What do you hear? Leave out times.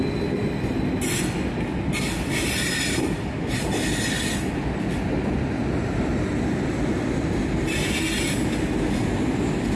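Vy Class 74 (Stadler FLIRT) electric multiple unit pulling out over the station tracks.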